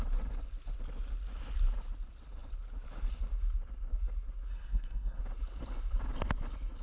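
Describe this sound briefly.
Wind noise on the microphone over water lapping and splashing against a stand-up paddleboard.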